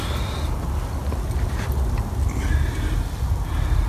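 A low steady rumble with a few faint knocks and clicks about halfway through, the sound of a handheld phone being moved about. No power tool is running.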